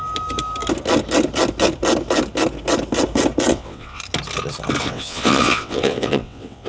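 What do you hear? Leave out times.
Plastic centre-console trim being handled and snapped back into place around the shifter and parking-brake lever: scattered knocks and clicks.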